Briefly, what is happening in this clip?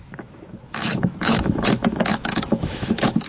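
Socket ratchet with a T50 Torx bit clicking in quick runs as it undoes a seat belt's lower anchor bolt at the floor, the bolt coming loose.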